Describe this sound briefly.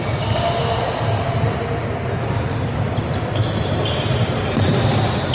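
Basketball bouncing on a hardwood gym floor as a player dribbles, with sneakers squeaking on the court.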